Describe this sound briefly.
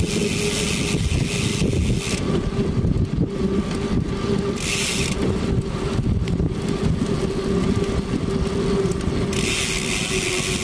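Motorcycle engine running steadily while riding along. Three stretches of hiss come and go over the rumble.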